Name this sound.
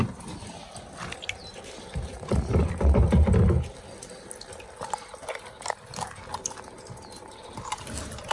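water splashing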